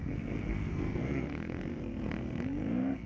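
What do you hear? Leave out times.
Motocross dirt bike engine being ridden hard, its pitch rising and falling again and again as the throttle opens and closes, heard close up from a camera mounted on the bike.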